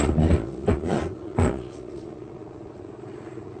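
A heavy metal truck steering spindle knocking and clunking against a plywood workbench as it is turned over and set down: several knocks in the first second and a half, then stillness.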